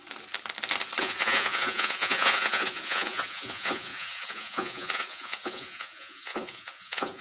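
Hot oil sizzling and crackling in an aluminium kadai as dried red chillies, garlic cloves and curry leaves fry in a tempering, stirred with a wooden spatula. A steady hiss full of small pops, a little louder in the first half.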